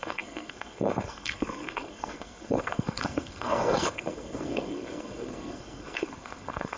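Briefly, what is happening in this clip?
Close-miked eating sounds: wet chewing, lip smacks and mouth clicks, irregular throughout.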